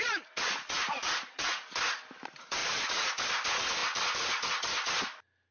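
A man shouts briefly, then police officers' guns fire a rapid volley of about twenty shots, irregular at first and then about four a second, picked up by a police body camera's microphone.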